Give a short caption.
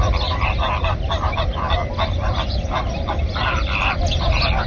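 A flock of flamingos calling: many short, overlapping calls in a steady din with no let-up.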